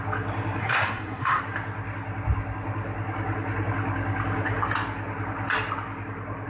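Steady hum of a running air conditioner's compressor, with a handful of sharp metallic clicks and clinks from a brass refrigerant manifold gauge set being handled.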